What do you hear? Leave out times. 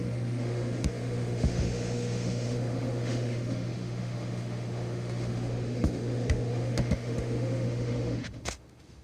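LG front-loading washing machine running with a steady, pitched hum.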